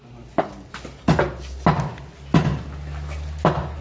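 Meat cleaver striking meat and bone on a wooden chopping block: about six sharp chops at uneven intervals, each with a brief ringing tail, over a steady low hum.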